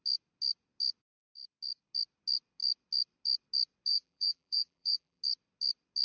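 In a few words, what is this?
insect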